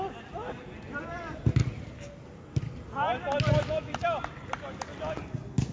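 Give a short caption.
A football being kicked on artificial turf: about four sharp thuds of boot on ball.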